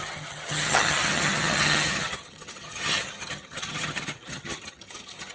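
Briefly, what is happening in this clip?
Stainless steel tumbling pins pouring from a plastic bag into a rotary tumbler drum onto 9mm brass casings: a dense rattling hiss with the bag crinkling.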